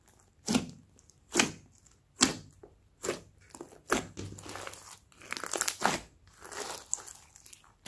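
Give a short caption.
Hands squeezing, stretching and folding a large mass of glossy slime mixed with foam beads.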